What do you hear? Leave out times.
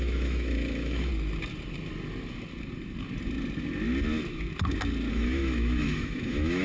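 KTM 200 dirt bike's two-stroke single-cylinder engine revving up and down as it is ridden through a muddy wooded trail, with the clatter of the bike over rough ground and a few sharp knocks.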